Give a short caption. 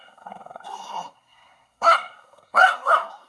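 Small dog barking repeatedly.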